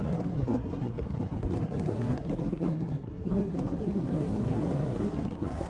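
Wind buffeting the camera microphone, with the rumble of a moving vehicle underneath, easing for a moment about three seconds in.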